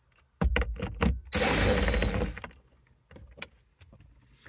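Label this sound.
power driver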